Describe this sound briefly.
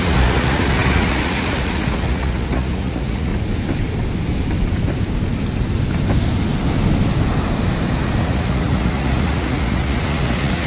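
Ocean surf breaking on the beach, a steady rushing wash of waves, with wind buffeting the microphone.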